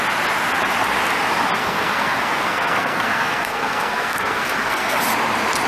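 Steady road traffic noise: cars driving past on a city street, an even rush of tyres and engines.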